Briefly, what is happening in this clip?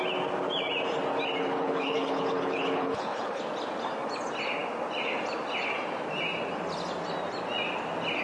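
Small birds chirping in quick runs of short high notes over steady outdoor background noise.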